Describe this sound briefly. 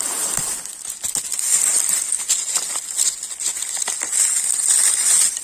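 Dry leaf litter crackling and rustling as a hand pushes through the leaves around a porcino mushroom, with irregular crackles and a few sharp clicks.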